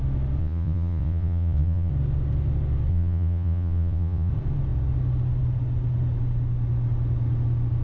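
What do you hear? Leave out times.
Western Star truck's diesel engine droning steadily under way, heard from inside the cab.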